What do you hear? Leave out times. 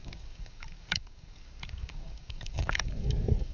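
Underwater water noise picked up by a camera in its housing: muffled sloshing and gurgling with uneven swells, and many sharp clicks scattered irregularly throughout.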